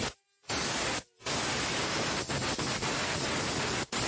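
Compressed air from a compressor's air gun blowing out the engine's oil drain after the old oil has been drained: a loud hiss broken by three short pauses.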